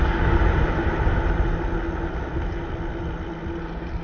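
Wind buffeting the microphone of a bicycle-mounted camera while riding down a hill, a dense low rumble that gradually fades, with a faint steady hum underneath.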